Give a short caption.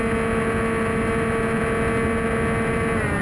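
Motors and propellers of a twin-motor radio-controlled model airplane in flight, heard from a camera on its underside: a steady whine over rushing wind.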